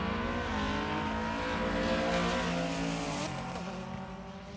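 Loud car engine running at high revs, its pitch shifting a few times, fading over the last second.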